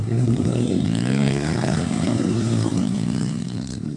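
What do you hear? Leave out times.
Underbone racing motorcycles running hard, their engines repeatedly climbing and dropping in pitch as they rev and shift.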